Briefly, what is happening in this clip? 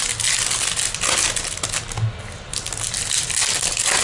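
Foil trading-card pack wrapper crinkling and tearing as it is opened.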